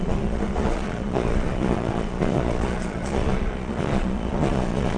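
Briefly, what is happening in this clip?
Cabin running noise of a TRA EMU700 electric multiple unit travelling at speed: a steady rumble with a low hum, and irregular clicks of the wheels over the track.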